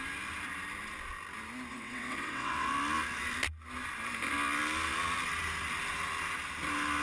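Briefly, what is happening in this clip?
Two-stroke dirt bike engine under way, revving up and down as the throttle is opened and rolled off on a dirt trail, heard from a camera mounted on the bike.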